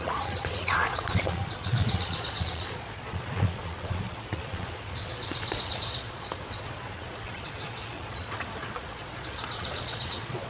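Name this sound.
wildlife calls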